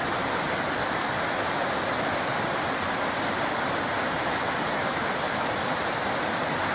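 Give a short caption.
Rain-swollen forest creek rushing and cascading over rocks, a steady full rush of white water.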